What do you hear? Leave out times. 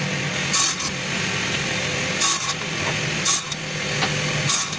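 A woodworking power tool motor runs steadily with a low hum and hiss, broken by sharp clicks and knocks at irregular intervals.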